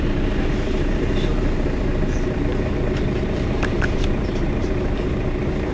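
Mercedes-Benz Citaro facelift city bus idling at a standstill, a steady engine hum. A short sharp click comes about two-thirds of the way in.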